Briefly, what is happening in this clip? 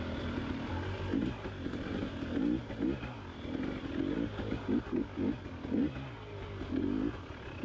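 Two-stroke engine of a 2022 KTM 300 XC-W enduro motorcycle being ridden, the revs rising and falling with the throttle.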